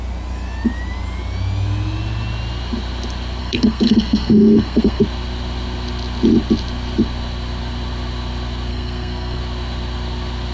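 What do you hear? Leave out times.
Hard disk drive with corrupted firmware powering up.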